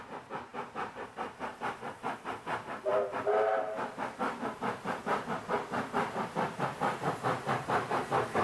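NSW 36 class 4-6-0 steam locomotive 3642 working toward and past, its exhaust beating about four times a second and growing louder as it nears. A short whistle blast of several tones at once sounds about three seconds in.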